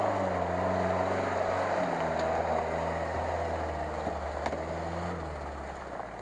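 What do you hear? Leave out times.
UAZ off-road vehicle's engine running under load as it drives through mud, its pitch wavering with the throttle.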